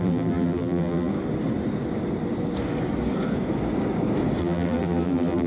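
Cabin noise of an Airbus A321 skimming the runway just before touchdown, flaps extended: a steady low rush of engines and airflow, heard from inside the cabin, getting a little louder near the end.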